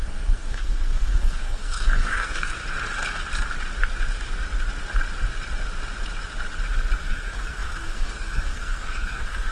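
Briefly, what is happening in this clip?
Wind and movement rumbling on the microphone of a camera carried low outdoors, under a steady high-pitched drone.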